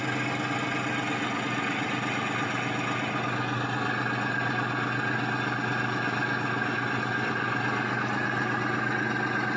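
Diesel locomotive engine sound from a DCC sound decoder (ESU LokSound 5, Class 14 sound) played through a loudspeaker, running steadily. A higher whine builds from about three seconds in.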